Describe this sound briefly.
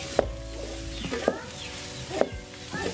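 A spatula scraping and knocking in a wok as chopped greens are stir-fried, with a light sizzle.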